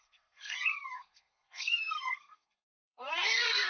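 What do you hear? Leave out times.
Domestic cat vocalising.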